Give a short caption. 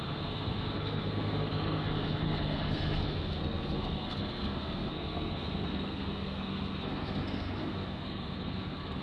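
City bus running, heard from inside the passenger cabin.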